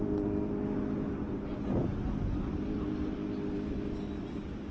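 Motorcycle engine running steadily while descending a mountain pass, slowly getting quieter.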